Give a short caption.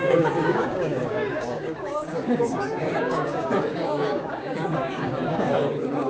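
Indistinct chatter of many guests talking at once around dining tables, with no single voice standing out, held at a steady level throughout.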